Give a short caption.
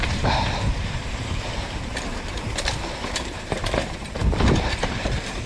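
Wind buffeting the camera microphone of a mountain bike riding fast downhill, a steady low rumble, with frequent clatter and knocks from the tyres and bike over rough trail.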